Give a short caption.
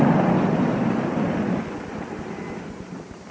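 Motor vehicle noise, swelling and fading several times as if vehicles are passing.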